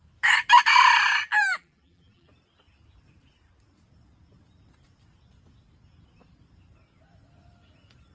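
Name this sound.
rooster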